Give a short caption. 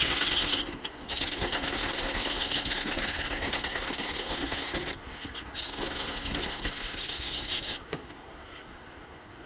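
Compressed-air tool blasting in long trigger-held bursts.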